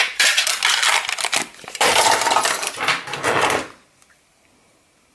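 Metal folding knives clinking and clattering against each other as they are handled, with a heavier knock at the start. The rattling goes on in irregular clusters and stops a little before four seconds in.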